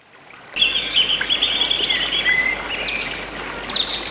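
Several wild birds singing in an outdoor ambience, starting abruptly under a second in: quick chirps and trills, with some downward-sweeping notes, over a faint steady hiss.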